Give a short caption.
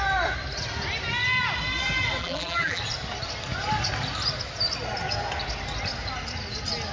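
Basketball bouncing repeatedly on a hardwood gym floor during play, with voices calling out across a large echoing hall.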